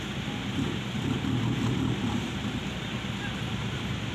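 Steady engine noise on a ferry's vehicle deck as a small pickup truck is edged into place, with voices calling out between about one and two seconds in.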